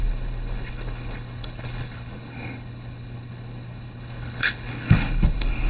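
Trading cards and packs being handled on a table: quiet shuffling, one sharp click about two-thirds of the way in, then a soft thump, over a faint steady electrical hum.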